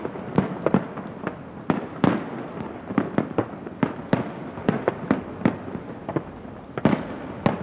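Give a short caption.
A fireworks display.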